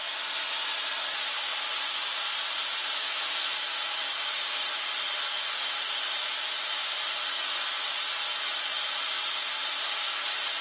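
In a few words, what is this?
air blower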